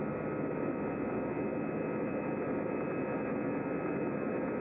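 Airbus A320 cabin noise heard from a window seat over the wing while the airliner moves on the ground: a steady jet-engine rumble and hiss with faint whining tones, holding level without spooling up.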